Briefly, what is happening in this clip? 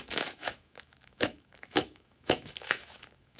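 Glossy slime being squeezed, pressed and poked by hands, giving rapid runs of sharp clicks and crackles, in several spells with short quiet gaps between.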